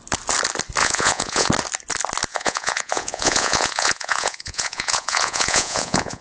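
Foil Pokémon booster-pack wrapper crinkling and tearing as it is ripped open by hand, a dense, irregular run of small crackles.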